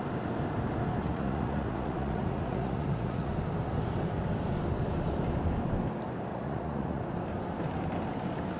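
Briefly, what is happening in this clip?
Road and engine noise heard inside a moving car.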